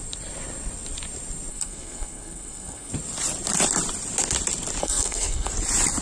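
A steady high-pitched insect hum. About three and a half seconds in comes a run of sharp crackles and rustles, like dry grass and twigs being trodden or handled.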